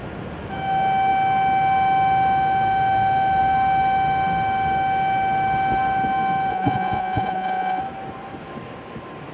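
A single steady horn-like tone sounds for about seven seconds, starting about half a second in and stopping sharply, over the steady background noise of a shinkansen platform.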